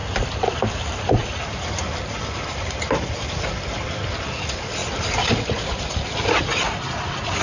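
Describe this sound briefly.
Meat cleaver chopping through lamb ribs onto a wooden cutting board.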